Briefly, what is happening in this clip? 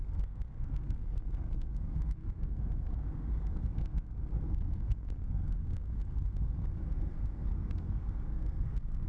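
Steady low rumble of a car being driven, road and engine noise heard from inside the cabin.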